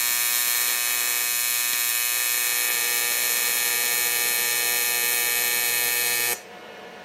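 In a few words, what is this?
TIG welder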